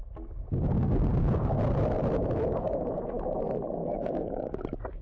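Muffled rush and gurgle of water, with many small bubble clicks and pops, picked up by a submerged camera as a child swims past it. It sets in loudly under a second in.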